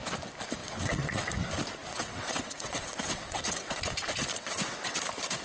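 Hoofbeats of a ridden horse moving briskly over a sand arena: a continuous run of soft thuds.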